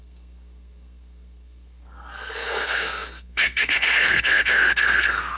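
A person's loud breath near the microphone: a breath drawn in about two seconds in, then a hard rattling, sputtering blow of breath lasting about two seconds.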